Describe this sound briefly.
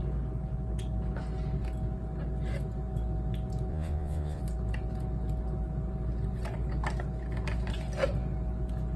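Spatula scraping and tapping inside a metal can to work out stuck apple pie filling: scattered light clicks.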